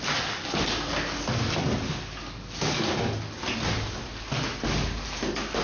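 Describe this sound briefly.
A large cardboard shipping carton being cut and torn open: a blade scraping along packing tape, tape and cardboard ripping, and repeated knocks and thumps as the box flaps are wrenched apart. The packing tape is stuck fast and takes a long struggle to pull off.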